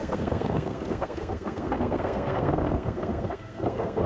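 Motorcycle ridden along a flooded road: the engine running under steady wind buffeting on the microphone, with water hissing under the tyres.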